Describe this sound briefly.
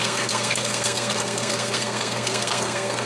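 Eggs frying in a nonstick pan: a steady sizzle with fine crackles, over a steady low hum.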